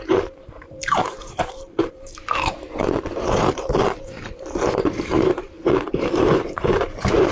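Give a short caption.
Close-up biting and crunching of translucent green ice sticks: a dense run of sharp crunches in quick clusters, with brief pauses between bites.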